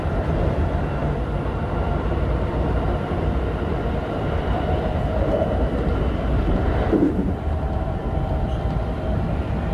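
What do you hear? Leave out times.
Keikyu 1000-series train with a Siemens GTO-VVVF inverter, heard from inside the car while running.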